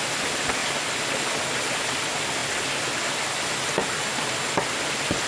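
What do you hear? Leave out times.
Steady, even rushing outdoor noise with a faint constant high-pitched whine, broken by a few isolated soft knocks.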